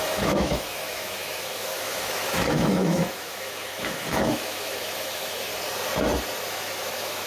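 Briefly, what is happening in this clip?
Canister vacuum cleaner running steadily, with a dozen or so short, loud bursts as scraps of torn shiny leggings fabric are sucked up the wand.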